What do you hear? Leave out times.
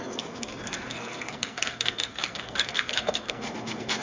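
Metal spoon stirring and beating ingredients in a glass mixing bowl, clinking and scraping against the glass.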